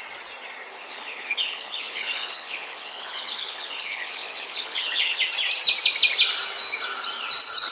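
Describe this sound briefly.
Small birds chirping and trilling in quick, high bursts.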